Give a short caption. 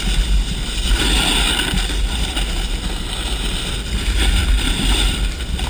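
Snowboard sliding over snow, its hiss swelling into louder rushes several times, as on turns, over a steady low wind rumble on the microphone.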